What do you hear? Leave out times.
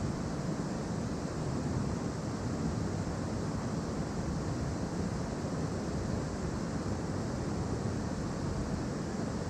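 Steady rush of a waterfall and mountain stream, an even noise that does not change.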